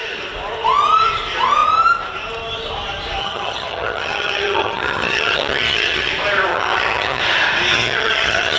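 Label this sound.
siren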